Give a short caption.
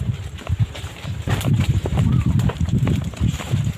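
Wind rumbling on the microphone in gusts.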